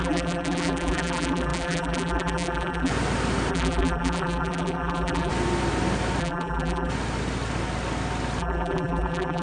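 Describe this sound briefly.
Porsche Cayenne Turbo S E-Hybrid coasting down on a chassis dynamometer.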